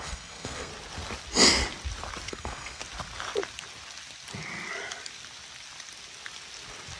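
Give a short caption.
Light rain on a wet, leaf-covered trail: scattered small ticks of drops and footfalls crunching in soggy leaf litter over a faint hiss.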